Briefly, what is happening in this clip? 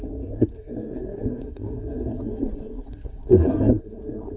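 Muffled underwater rumble and gurgle of water moving against a submerged camera's housing.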